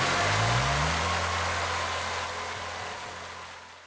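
Motorcycle engine revving, its pitch rising in the first second, then running on steadily and fading out.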